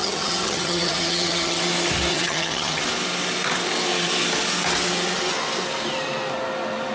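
iRobot Roomba e5 robot vacuum running: a steady motor hum under the hiss of its brushes and suction, which swells and then fades near the end. Three sharp knocks come a little over a second apart in the middle.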